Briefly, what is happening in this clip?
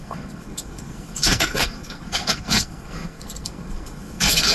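Hands handling small RC kit parts and hardware bags: intermittent rustling and light clicking in short bursts, with quiet between them.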